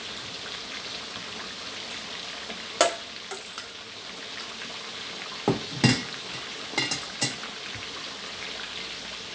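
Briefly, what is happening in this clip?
Fermented mrigal fish (pla som nuanchan) deep-frying in hot oil in a steel wok.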